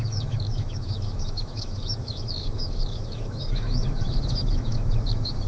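Calm open-country ambience: many small birds chirping and twittering without pause over a steady low rumble. Mixed into it is the faint sound of a wind turbine running 2 km away.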